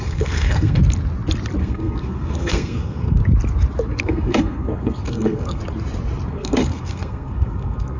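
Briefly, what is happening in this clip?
Low wind rumble on the microphone.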